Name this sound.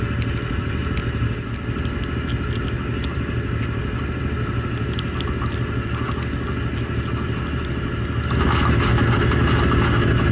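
engine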